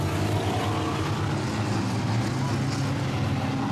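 Enduro race car engine running steadily under load, heard from inside the cabin, with tyre and chassis noise from the muddy dirt track.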